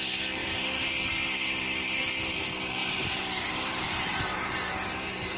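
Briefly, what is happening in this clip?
Electric motor and 22x10 propeller of an RC Extra 300 aerobatic plane, a steady buzzing drone as it flies low past.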